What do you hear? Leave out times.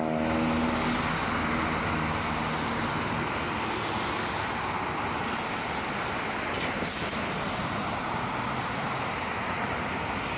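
Exhaust of a 2015 Ford Mustang fastback driving past and pulling away.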